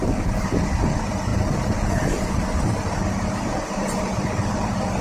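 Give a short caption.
EF81 electric locomotive running light slowly into the platform: a steady low rumble with a constant hum.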